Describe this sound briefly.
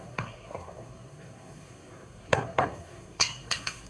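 Glass bowl knocking against a stainless steel mixing bowl as raw tapioca sticks are tipped into batter. A light click.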